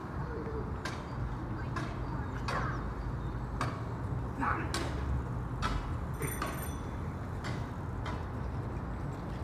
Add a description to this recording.
The Drive Westfield Drive Oakfield Road Kenton Road Elmfield Road, The road bounded, by utility services roadworks, traffic stops and starts, A boy on his bike, pedalling in his superhero wellies, A man walks with two poles, a woman runs by